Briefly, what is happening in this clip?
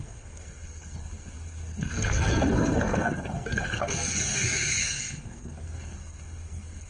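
A scuba diver breathing through a regulator underwater.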